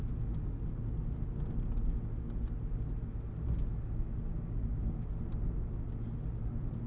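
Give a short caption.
Car driving, with a steady engine hum and road noise heard from inside the cabin; the engine note holds an even pitch.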